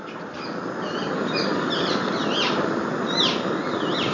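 Small birds chirping in a run of quick up-and-down chirps through the middle, over a steady rushing background noise that builds up in the first second.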